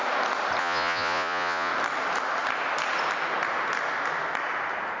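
Spectators clapping after a point in a table tennis match, a dense patter of hand claps that slowly dies down.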